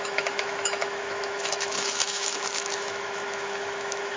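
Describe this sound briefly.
Kitchen handling sounds: dishes and utensils clinking, tapping and being set down on the worktop at irregular moments.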